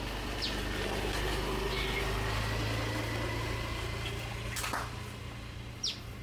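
Low steady mechanical hum that fades over the last few seconds, with two short, high, falling chirps from small aviary birds and a sharp click about four and a half seconds in.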